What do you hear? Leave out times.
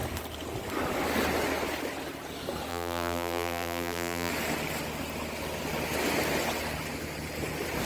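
Small sea waves washing in and out over a pebble beach.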